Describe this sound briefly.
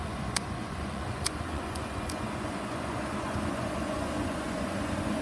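Steady low hum of a running vehicle engine.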